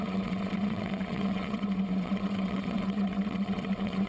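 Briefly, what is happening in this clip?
Kamov Ka-26 helicopter running on the ground: its twin nine-cylinder radial piston engines and rotor drive make a loud, steady mechanical sound with a strong low hum.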